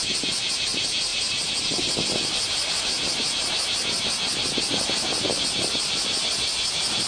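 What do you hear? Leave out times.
A loud, steady, high-pitched buzzing hiss with a fast, even pulse, over a few faint splashes from Asian elephants wading and rolling in a pool.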